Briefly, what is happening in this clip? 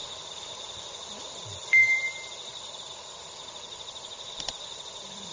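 Dusk lakeside ambience: a steady insect chorus of even, high trilling tones.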